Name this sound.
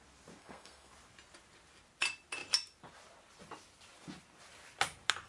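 power wrench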